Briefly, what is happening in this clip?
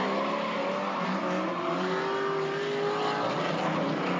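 Drift cars' engines revving hard, rising and falling in pitch as they slide sideways through a corner, with tyres screeching. Loud and continuous, with several engines heard one after another.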